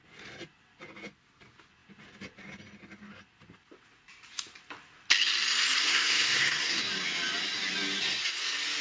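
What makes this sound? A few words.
welding and grinder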